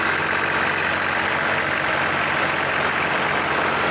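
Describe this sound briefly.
Tractor engines running steadily under load while pulling mouldboard ploughs through the soil.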